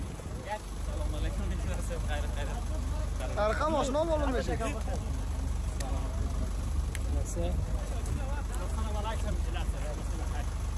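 A bus engine idling with a steady low rumble while passengers step off, with voices over it, loudest about three seconds in.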